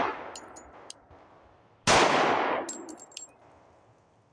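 A .45 ACP pistol shot from an HK45 Compact about two seconds in, its report ringing off for about a second and a half, following the dying tail of a shot fired just before. After each shot come light metallic pings of ejected brass casings.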